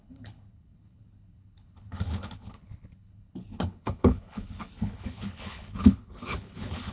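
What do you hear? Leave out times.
Corrugated cardboard box being handled and opened: flaps scraping and rustling.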